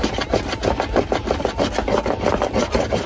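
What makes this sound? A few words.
hand plane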